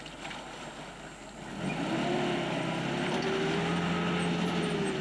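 Pickup truck engine pulling hard as the truck drives through a shallow water channel, with water churned up by the wheels; the engine comes up about one and a half seconds in, climbs a little in pitch and holds. A single sharp click about three seconds in.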